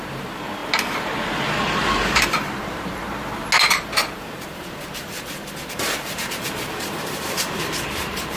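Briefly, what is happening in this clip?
Melted butter being spread with a pastry brush over a thin sheet of rolled-out dough: soft, steady rubbing, with a few light clicks and knocks.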